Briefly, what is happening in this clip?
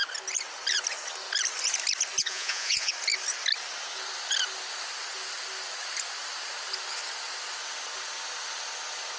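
Steady outdoor hiss beside a flowing creek.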